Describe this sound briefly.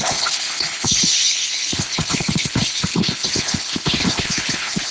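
Compressed-air blow gun hissing over a V6 engine's valve cover, blowing dirt and debris out from around the ignition coils.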